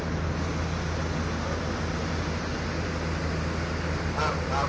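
Canada goose giving two short honks, about four seconds in, over a steady low mechanical hum.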